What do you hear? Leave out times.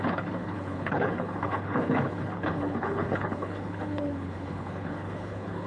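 CASE backhoe loader's diesel engine running steadily under load as its backhoe bucket digs into a bed of loose stones, with sharp clacks and clatter of rocks knocking against the bucket and each other, coming in bunches over and over.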